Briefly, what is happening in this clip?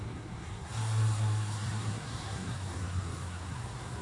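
Steady low engine rumble of road traffic.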